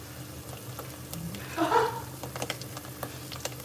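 Marinara sauce of olive oil, tomatoes, garlic and rosemary frying in a pot over high heat: scattered sharp pops and crackles over a low sizzle. A brief voice sound about two seconds in.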